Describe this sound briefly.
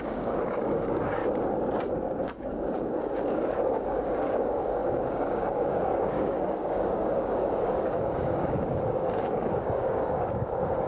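Skateboard wheels rolling over road and paving, a steady rolling noise, with several sharp clacks of the board hitting the ground.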